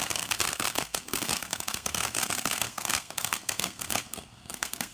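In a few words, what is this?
firework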